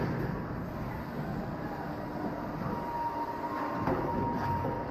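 Inverted roller coaster train rolling slowly through the station, its wheels rumbling and clattering on the steel track with a thin steady whine above. A sharp knock about four seconds in.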